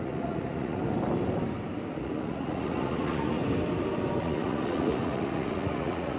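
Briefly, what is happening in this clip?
Electric train pulling into a station platform to stop.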